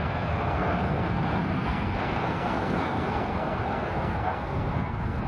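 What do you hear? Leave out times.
Boeing 737 airliner's CFM56 jet engines on final approach, passing close overhead with gear down.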